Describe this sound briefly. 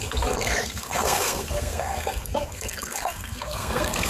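Pond water sloshing and trickling as people wade chest-deep through it, pushing a floating aluminium pot along the surface, with a few light knocks.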